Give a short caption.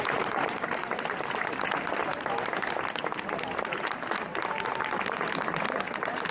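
Crowd applauding, a dense, steady patter of many hands clapping, with voices mixed in.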